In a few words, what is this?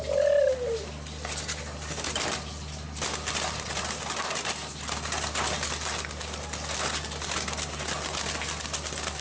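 dove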